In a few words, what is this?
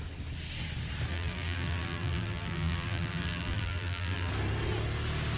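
engine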